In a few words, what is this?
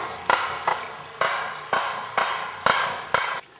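footsteps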